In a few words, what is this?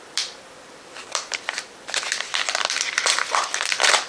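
spice packet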